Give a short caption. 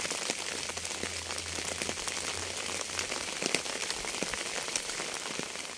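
Steady rain falling, with many sharp drop ticks on a hard surface over an even hiss.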